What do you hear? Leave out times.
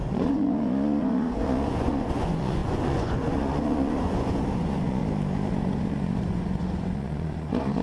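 Kawasaki KX-F four-stroke single-cylinder motocross bike engine ridden hard, its pitch climbing through the revs and dropping back again and again as the rider shifts gears and rolls off the throttle.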